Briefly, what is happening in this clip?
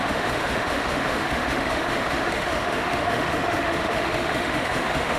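Ursus C-360 tractor's four-cylinder diesel engine idling steadily.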